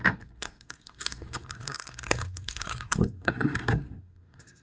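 Foil Pokémon booster pack wrapper crinkling and tearing as it is handled and ripped open, in scattered sharp crackles that stop about four seconds in.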